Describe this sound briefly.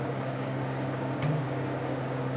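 Steady low hum of a running kitchen appliance, with a few light clinks of a utensil against a glass mixing bowl.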